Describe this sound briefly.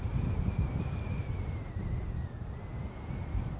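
A car driving, with steady road rumble and wind buffeting the microphone.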